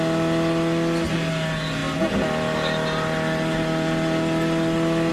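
Škoda 110R rally car's engine heard from inside the cabin, running hard at high, steady revs on a straight. Its note is briefly interrupted about one and a half seconds in, then settles back to the same steady pitch.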